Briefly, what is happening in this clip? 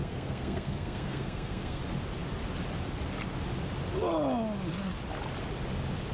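Steady rush of flowing river water in a rocky gorge pool.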